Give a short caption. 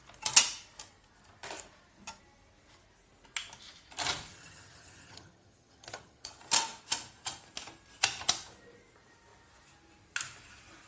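Plastic clicks and clacks from pressing the front-panel buttons of a Denon CDR-W1500 CD recorder and working its disc tray, at irregular intervals.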